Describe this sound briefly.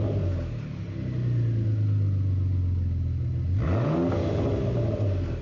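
2014 Ford Taurus SHO's twin-turbo 3.5 L EcoBoost V6 running through a newly installed homemade prototype exhaust. It idles steadily for most of the time.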